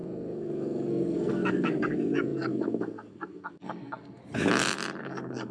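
Whipple-supercharged 5.0 Coyote V8 of a 2021 Ford F-150, a newly installed replacement engine, idling with a loud exhaust note and revved sharply once about four and a half seconds in.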